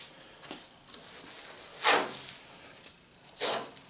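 Yellow masking tape peeled off a car hood, coming away in short rasps, the two loudest about two and three and a half seconds in.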